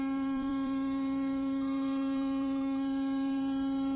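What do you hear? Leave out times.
Road noise in a semi-truck cab.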